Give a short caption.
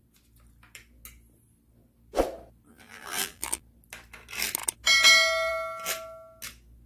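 Close-up eating sounds: a metal fork clicking and scraping on a plate, with chewing of instant noodles, over a steady low hum.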